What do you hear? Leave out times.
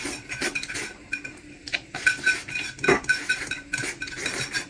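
Eating utensils scraping and clinking against a bowl in quick runs of strokes, the bowl ringing with each run.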